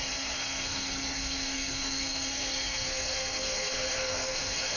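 Cordless drill-driver running steadily at speed, its motor whining as it drives a screw into a subwoofer enclosure.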